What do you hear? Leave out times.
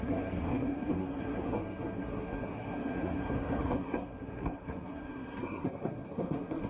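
JR Shikoku 8600 series electric train at the coupling between two units, pulling away from a station: a steady hum.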